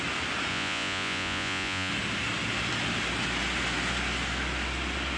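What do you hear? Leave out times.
Steady rushing noise of a vehicle driving through heavy rain, heard from inside the cabin: rain on the body and windscreen mixed with tyres on the wet road.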